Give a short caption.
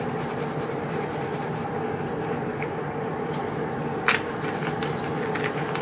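A blade scraping and shaving dried clay off a doll limb: a fine, steady scratching, with a few sharp clicks now and then.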